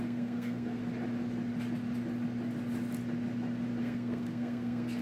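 A steady, unchanging low hum under faint room noise, with no other sound.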